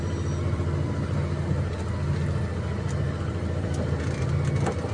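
Loaded truck's diesel engine pulling steadily in second gear, heard from inside the cab as a continuous low drone.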